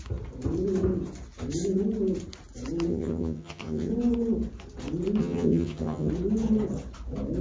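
Domestic pigeons cooing: a steady run of low coos, each rising and falling in pitch, about one a second.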